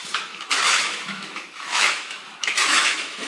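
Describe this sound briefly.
Large clear plastic sheet being handled, rustling and crinkling in about four loud bursts.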